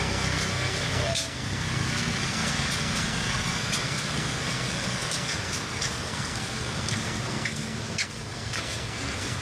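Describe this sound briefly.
Street traffic: motor vehicle engines running close by, with a steady low engine hum over the general road noise.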